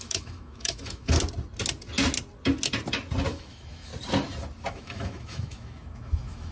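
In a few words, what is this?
circuit breaker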